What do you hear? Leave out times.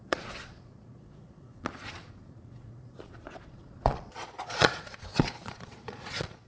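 Packaging being handled and opened: plastic wrap crinkling and tearing, with repeated thunks and knocks as the box and parts are moved and set down.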